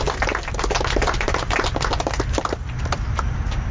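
A small audience applauding, the claps thinning out and stopping about three seconds in.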